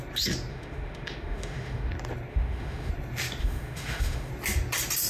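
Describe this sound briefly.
Light clicks and metallic jangling from a Hunter Stratford ceiling fan's pull chains as they are handled and pulled, the pull-chain switch clicking as the light kit is turned on.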